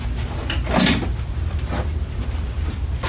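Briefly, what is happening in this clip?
A few soft knocks and thumps over quiet room tone, from a small child handling toys at a shelf and moving about.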